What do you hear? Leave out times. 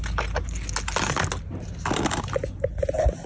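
Handling noise.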